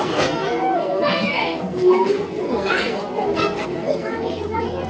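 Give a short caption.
Children's voices chattering and calling over one another in a busy room, with adult talk mixed in.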